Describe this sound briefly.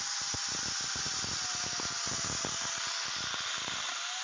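Electric angle grinder fitted with a chainsaw bar-and-chain attachment, running at speed and cutting through a piece of wood. Its steady whine drops in pitch a few times as the chain bites into the wood under load, and climbs back as the load eases.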